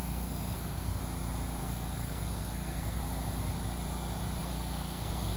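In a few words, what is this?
generator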